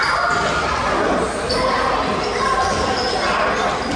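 Busy sports hall during a group drill: many players running on the court floor, with sneakers squeaking in short high chirps and thuds on the floor. Indistinct voices echo around the large room.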